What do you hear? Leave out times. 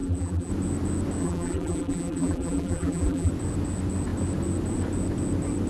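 Steady low rumble of a large car ferry's engines running as it gets under way, with a low hum and no change in level.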